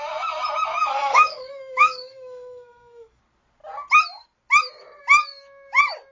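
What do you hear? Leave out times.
A dog howling.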